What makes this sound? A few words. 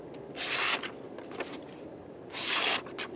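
knife cutting paper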